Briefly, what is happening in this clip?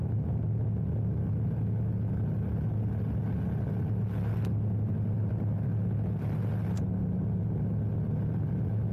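Badland F3 ultralight's engine and propeller running steadily in cruise flight: a constant low drone, with wind rushing past the open airframe.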